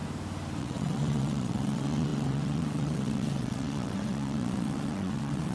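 Steady low rumble of motor vehicle engines, with no clear bird calls standing out.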